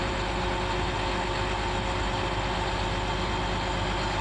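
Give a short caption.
International MaxForce DT466 turbo diesel of a bucket truck running steadily while powering the boom hydraulics.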